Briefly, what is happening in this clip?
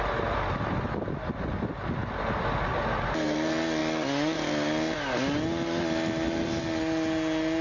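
A truck's diesel engine running as a rough steady rumble.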